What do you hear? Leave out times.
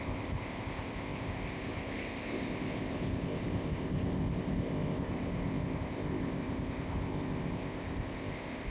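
Steady roar of surf and wind on an open beach, with wind rumbling on the microphone.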